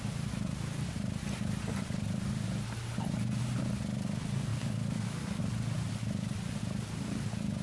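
Domestic cat in labour purring steadily, a faint continuous rumble.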